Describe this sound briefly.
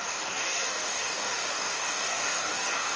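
Handheld electric hair dryer running steadily, blowing air onto a dog's fur.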